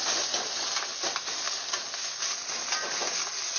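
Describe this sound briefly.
Thawed cooked rice frying with a steady sizzle in a hot iron wok, while a metal ladle breaks it up and stirs it, scraping and clicking against the pan many times.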